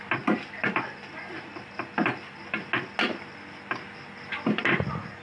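Wooden spatula knocking and scraping against a nonstick frying pan while stir-frying bean sprouts and scrambled egg: a string of irregular sharp clacks, the loudest about four and a half seconds in.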